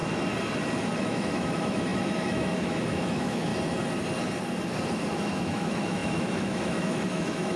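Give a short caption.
Steady aircraft turbine noise on the apron: a loud rumble with a constant high whine held over it.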